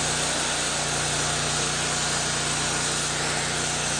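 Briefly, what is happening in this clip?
Wood-Mizer LT40 band sawmill running steadily under load, its engine and band blade cutting a slab lengthwise from a large pecan log.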